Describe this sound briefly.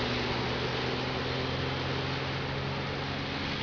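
The 165 hp MerCruiser straight-six inboard of a 1971 Silverline tri-hull boat running under way. Its note shifts a little in pitch.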